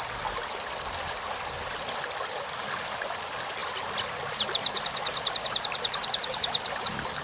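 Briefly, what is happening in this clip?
A velvet-fronted nuthatch (rambatan) calling in rapid, high-pitched trills of sharp notes.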